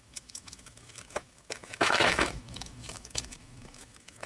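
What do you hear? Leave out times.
Plastic wrapping on trading-card packs being torn open and crinkled by hand, in a series of short rustling bursts with quiet gaps between them.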